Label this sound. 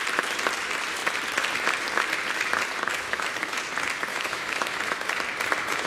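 applause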